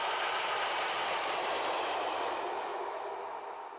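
6Dh-1 diesel locomotive passing close by with a single open coal wagon. Its engine and wheels on the rails give a steady noise that fades out near the end.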